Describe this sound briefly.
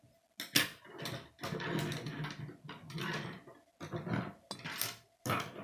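K'nex plastic rods and connectors clicking and snapping together, with pieces knocking on a wooden tabletop, in irregular bursts.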